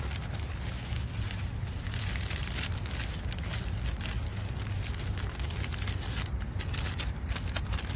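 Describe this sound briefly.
A plastic packet crinkling and rustling as anise seed is shaken out of it into a bucket of corn bait, with scattered short clicks and crackles of handling. A steady low rumble runs underneath.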